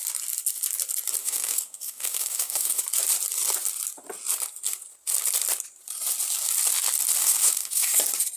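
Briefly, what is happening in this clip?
Plastic packaging crinkling and tearing in repeated bursts with short pauses as a parcel is unwrapped: a plastic mailer bag and bubble wrap around a small cardboard box.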